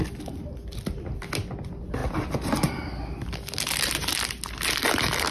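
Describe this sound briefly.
Foil trading-card booster pack being crinkled and torn open by hand.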